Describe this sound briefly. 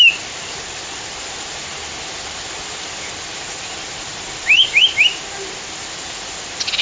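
Sirtu calling over a steady rain hiss.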